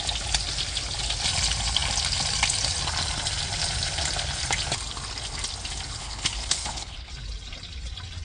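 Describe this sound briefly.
Eggs, sausages and bacon sizzling in frying pans on a stove.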